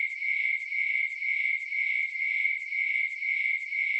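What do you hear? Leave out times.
Crickets chirping in an even, unbroken rhythm at one high pitch.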